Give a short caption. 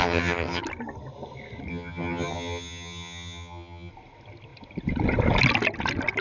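Scuba diver's regulator breathing heard underwater.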